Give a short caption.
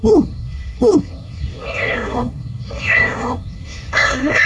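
A man doing a cat impression, meowing.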